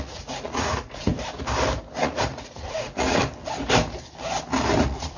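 A knife sawing back and forth through the pleated paper media of a used Ford FL500S oil filter element, cutting the element free from its metal end cap. Quick, repeated rasping strokes.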